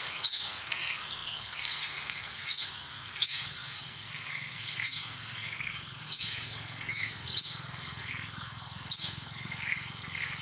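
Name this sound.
bird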